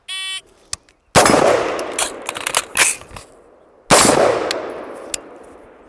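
A shot timer beeps, and about a second later an AR-15 pistol in 5.56 fires an unsuppressed shot that echoes off the surroundings. Sharp clicks follow, then a second loud shot about four seconds in, part of a timed reload drill.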